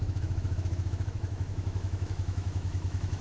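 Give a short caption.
Motorcycle engine running steadily while riding.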